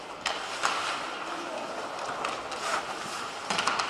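Ice hockey play: a steady arena murmur with sharp clacks and scrapes of sticks, puck and skates on the ice, one under a second in and a cluster near the end.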